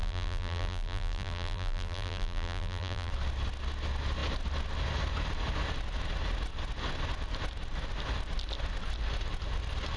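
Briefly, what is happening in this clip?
Land Rover driving along a rough gravel green lane: a steady low engine drone mixed with tyre and stone noise, holding even throughout.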